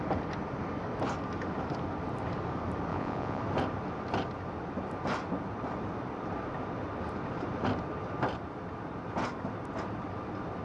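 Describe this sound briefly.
British Rail Class 24 diesel locomotive 24057, its Sulzer six-cylinder engine running steadily, with sharp clicks scattered at irregular intervals.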